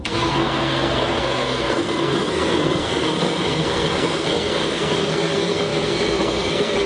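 A Philips countertop blender switches on abruptly and runs steadily at speed, blending a liquid mix of yoghurt and egg.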